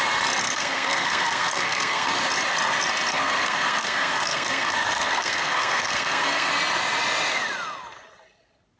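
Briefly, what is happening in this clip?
Electric hand mixer running steadily with a constant whine.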